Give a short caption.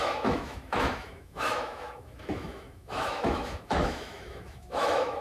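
Sneakers stepping and landing on a wood floor in an irregular quick-footwork pattern, with hard breathing between the steps.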